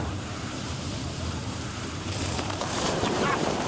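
Water running down an inflatable water slide, a steady hiss like rain. From about two and a half seconds in, a rider on an inner tube rushes past through the water with a louder spell of splashing.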